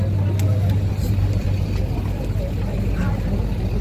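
A nearby vehicle engine idling: a steady low hum, loudest for the first second and a half, under the faint chatter of a street crowd.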